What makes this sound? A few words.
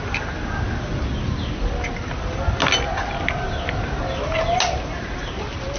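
egg beating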